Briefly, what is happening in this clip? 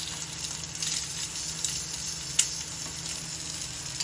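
Eggs sizzling and crackling in hot ghee in a small aluminium frying pan, with scattered sharp pops and the light scrape and tap of a steel spoon working the egg.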